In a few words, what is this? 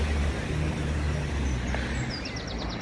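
engine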